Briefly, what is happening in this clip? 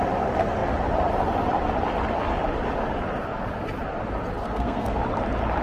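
Busy road traffic: a steady wash of car engines and tyre noise.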